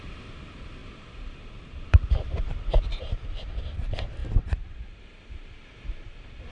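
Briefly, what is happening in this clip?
Ocean surf breaking into a narrow rocky gully, with white water rushing steadily over the rocks.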